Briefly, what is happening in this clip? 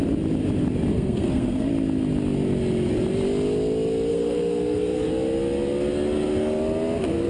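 Aprilia Tuono V4R's V4 engine heard from on board while riding. Its pitch climbs and falls again and again as the bike accelerates, shifts and rolls off into the bends.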